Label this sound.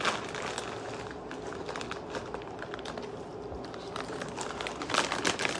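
crisp packet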